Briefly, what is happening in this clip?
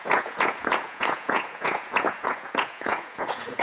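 Audience applauding.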